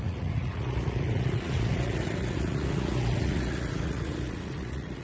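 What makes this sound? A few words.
motorcycle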